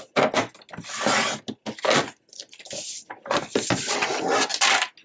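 Sliding-blade paper trimmer cutting cardstock: several scratchy swishes of the blade carriage along the rail, with light clicks and taps as the paper and trimmer are handled.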